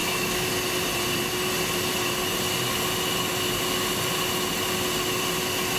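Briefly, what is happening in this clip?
Steady cockpit noise inside a Tornado GR4 on approach with its landing gear down: the rush of airflow and the run of its twin RB199 turbofans, with a steady whine that shifts slightly in pitch a few times.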